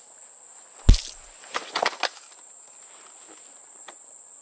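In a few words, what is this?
gunshot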